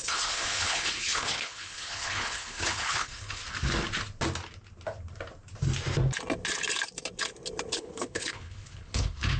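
Unboxing handling noises from fishing-tackle packaging: for about four seconds a dense, steady rustling and scraping, then scattered clicks, taps and crinkles as a cardboard box is opened and plastic lure packs are handled.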